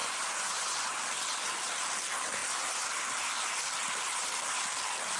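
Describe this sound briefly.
HO-scale model train running along the track, heard from a camera car coupled into the train.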